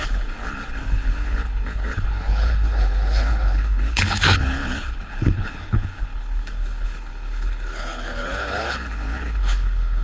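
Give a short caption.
KTM dirt bike engine revving up and down as it is ridden along a rough trail, over a heavy low rumble.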